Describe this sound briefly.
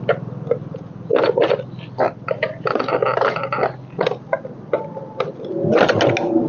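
Hand tools clinking, tapping and scraping on an Ape auto rickshaw's gearbox casing as it is being split open, with irregular metallic knocks.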